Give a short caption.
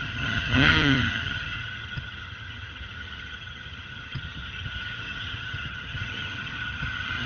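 KTM 390 Adventure's single-cylinder engine under way.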